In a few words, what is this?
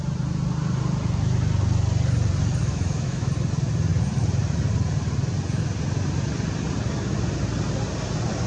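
vehicle engine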